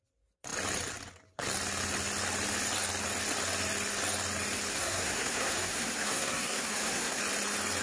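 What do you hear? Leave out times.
Electric hand mixer running at speed, its beaters whisking two raw eggs in a glass bowl.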